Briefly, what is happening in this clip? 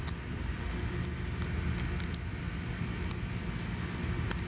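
A small clear plastic seed pouch handled between the fingers: light crinkles and clicks.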